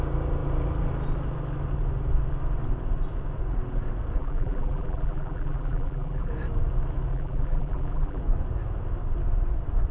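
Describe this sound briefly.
Small motorcycle engine running steadily while riding at low speed, with a continuous low rumble of wind and road noise.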